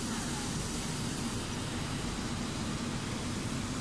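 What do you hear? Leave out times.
Steady machinery noise of an automatic spray-coating line running, mostly the rush of the spray booth's exhaust fans, with a low steady hum underneath.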